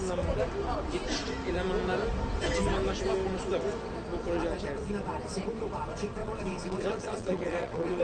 koeln, luebecker str, italian bar - outside, public viewing
waiting for dinner (spaghetti carbonara). world championship on every tv in town.